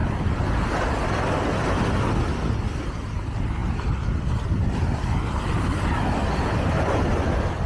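Wind buffeting the microphone over waves washing onto the beach. The surf swells about a second in and again near the end.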